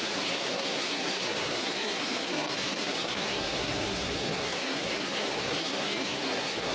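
Wind rustling the leaves of the trees, a steady, even rush, with a few faint ticks.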